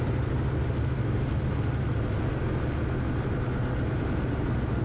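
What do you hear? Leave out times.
Snowmobile engine running under way, a steady low drone whose pitch shifts in small steps as the throttle changes.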